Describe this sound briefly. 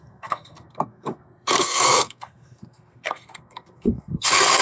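Milwaukee cordless drill driving screws out of a condenser fan's hub plate in four short bursts.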